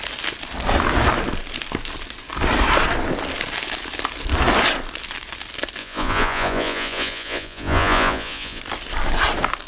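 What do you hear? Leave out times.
Hands squeezing and crushing soft gym chalk in a bin of loose chalk powder.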